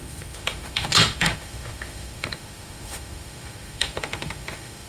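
Magnetic stacking rings clicking and clacking as they are handled and slipped onto their post: a few sharp clicks, the loudest about a second in and another near four seconds.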